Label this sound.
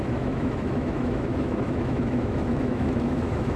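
car wash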